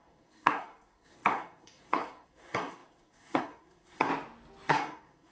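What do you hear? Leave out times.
Chef's knife slicing peeled raw potatoes into rounds on a wooden cutting board.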